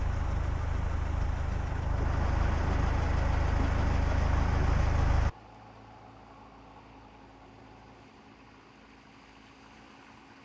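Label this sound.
boat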